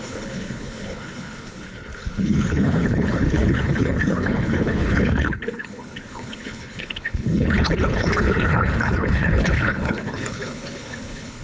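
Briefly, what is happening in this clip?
Scuba diver breathing through an open-circuit regulator underwater: a quieter hissing inhale alternates with a loud, low rush of exhaled bubbles.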